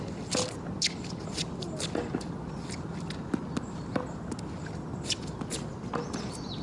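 Tennis ball being struck by rackets and bouncing during a rally: sharp pops every second or two, irregularly spaced.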